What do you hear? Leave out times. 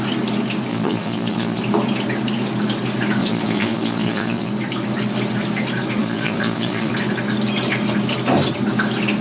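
Tap water running steadily into a sink over a cutting board, with a few short sharp knocks.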